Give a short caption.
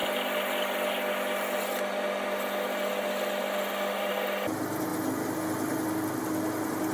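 Metalworking lathe running steadily, spinning a stick wrapped in emery cloth that polishes the bore of a steel part held against it by hand.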